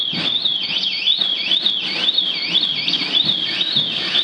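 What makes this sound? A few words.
alarm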